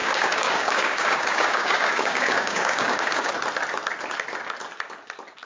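Audience applauding: dense clapping from many hands that fades away over the last couple of seconds.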